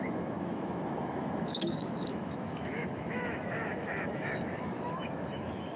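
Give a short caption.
Birds calling over a steady low rushing noise.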